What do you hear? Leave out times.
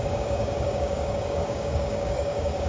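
Kawasaki C151 metro train running at a steady speed, heard from inside the carriage: a steady whine that holds one pitch over the constant low rumble of wheels on the track.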